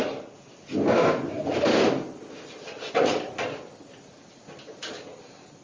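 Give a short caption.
Steel truck bedside panel being shifted and pushed into place against the body: a series of irregular sheet-metal knocks and scrapes.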